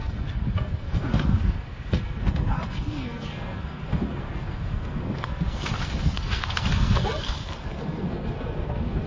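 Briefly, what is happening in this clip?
Wind buffeting the microphone over small waves slapping against an aluminium boat hull, with scattered sharp knocks; brief faint voice fragments now and then.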